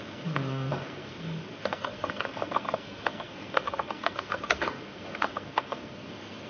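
Typing on a computer keyboard: irregular runs of keystrokes that start about one and a half seconds in and stop about six and a half seconds in.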